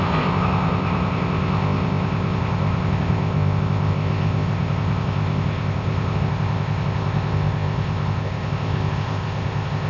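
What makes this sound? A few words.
fire engine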